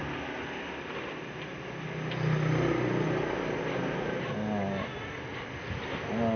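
Low, steady engine rumble, growing louder about two and a half seconds in and easing off after.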